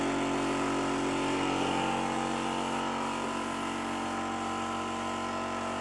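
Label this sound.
motor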